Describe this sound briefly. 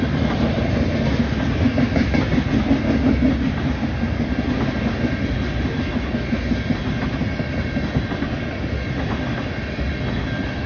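Freight cars of a long train rolling steadily past on steel wheels.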